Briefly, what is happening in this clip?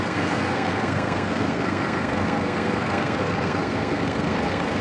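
Caterpillar 329E tracked hydraulic excavator running steadily while it works, moving sand with its arm and bucket.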